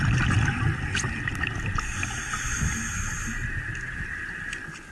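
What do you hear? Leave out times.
Scuba diver breathing through a regulator underwater: about five cycles, each a loud burst of exhaled bubbles rumbling past the camera.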